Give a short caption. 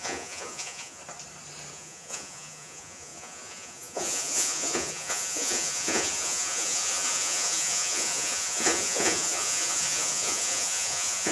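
Wooden spatula scraping and knocking against an aluminium pan while onions, chillies and okra are stirred, with frying sizzle underneath.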